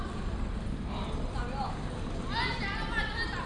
National Museum of Natural Science, 台中市 - In the square
In the square